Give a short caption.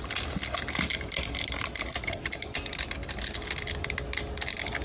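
Hard plastic parts of an i-Dog pup robot toy clicking and knocking as they are handled and pressed together: a run of irregular small clicks and taps.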